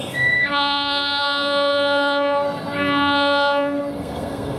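Bangladesh Railway diesel locomotive sounding its horn in two blasts, a long one of about two seconds and a shorter one right after, over the running noise of the approaching train.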